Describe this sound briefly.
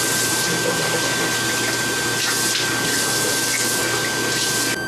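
Bathroom sink tap running steadily into the basin.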